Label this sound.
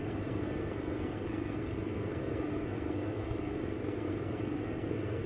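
power tool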